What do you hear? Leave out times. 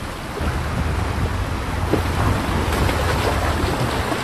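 Wind blowing on the microphone: a steady rushing noise with a low rumble that comes and goes in gusts.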